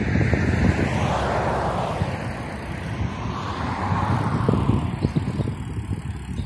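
Bicycle being ridden over a rough dirt track: a steady low tyre rumble with irregular rattles and knocks from the bike, and wind buffeting the microphone.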